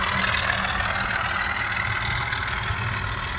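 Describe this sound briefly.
Model railway trains running on the layout: a steady whir and rumble of loco motors and wheels on the track.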